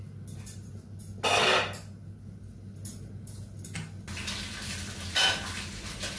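Metal pots and kitchen utensils clattering: two louder clanks, about one and a half seconds in and again about five seconds in, with a few lighter knocks between.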